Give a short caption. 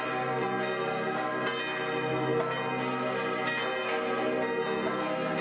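Several church bells ringing together in a full peal, struck over and over so that their tones overlap and ring on continuously.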